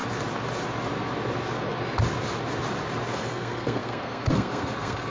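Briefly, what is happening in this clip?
A hot, dry clothes iron being pushed over brown packing paper laid on a towel, melting beeswax pellets into it: a soft, faint rustle of paper. Three sharp knocks are spread through it, with a couple of lighter ticks.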